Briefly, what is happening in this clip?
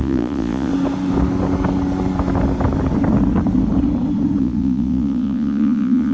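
Lamborghini engine cruising at steady low revs, heard from inside the car over road and wind noise.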